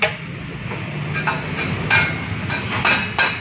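Sharp metal knocks and taps on a car's exhaust pipe being fitted, about eight strikes, some ringing briefly, spaced irregularly and coming faster near the end.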